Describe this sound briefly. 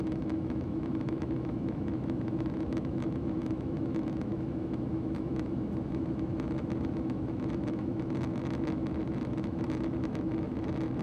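Steady cabin drone of a Boeing 767-300ER in flight, heard from a window seat: engine hum with a constant low tone over the rush of air, unchanging throughout.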